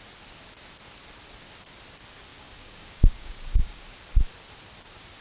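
Steady background hiss, broken a little past halfway by three short low thumps about half a second apart.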